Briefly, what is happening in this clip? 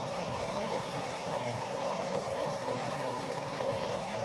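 Miele vacuum cleaner running steadily.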